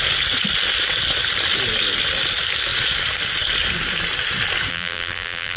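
Fish frying: a steady sizzling hiss with scattered small crackles and pops.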